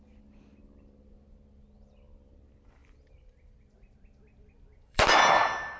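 A single shot from a SIG P320 Spectre Comp 9mm pistol, followed by a bright metallic ring that dies away over about a second.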